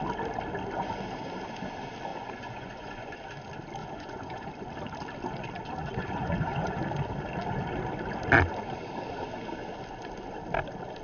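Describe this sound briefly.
Muffled underwater sound recorded through a camera housing: a scuba diver's breathing through the regulator.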